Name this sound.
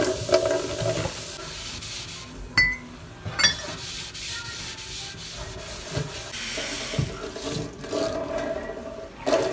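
pouring and scrubbing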